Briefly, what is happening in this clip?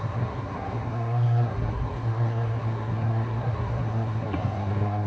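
Wall-mounted air conditioner running: a steady hum and rush of air.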